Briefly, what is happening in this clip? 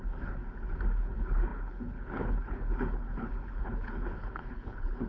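Water rushing and splashing along an outrigger canoe's hull as it rides a wave, with scattered sharper splashes and heavy wind rumble on the microphone.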